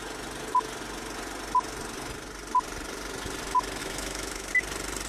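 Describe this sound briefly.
Film-leader countdown beeps.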